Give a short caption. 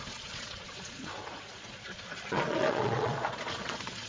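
Water splashing and trickling.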